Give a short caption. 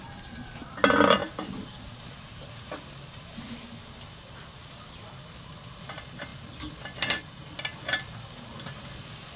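Beef sizzling over charcoal on a metal grill.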